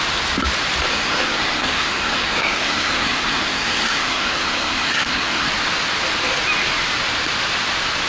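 Sharp knocks of a small hand tool striking flat stone, the loudest just after the start and then several softer taps about a second apart, over a steady outdoor hiss.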